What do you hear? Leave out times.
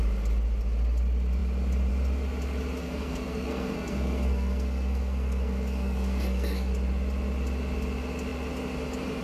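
Engine and road noise of a moving car heard from inside the cabin, with a heavy low rumble underneath.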